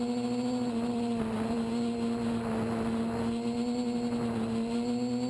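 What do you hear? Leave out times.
Quadcopter's brushless motors and propellers whining steadily in flight.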